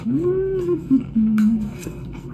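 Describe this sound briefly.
Utensil clicking and scraping against a dish while salad is eaten, with soft chewing, over a steady low hum.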